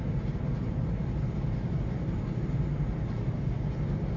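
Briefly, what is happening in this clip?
Steady low engine rumble with rushing water from a boat under way, unchanging throughout.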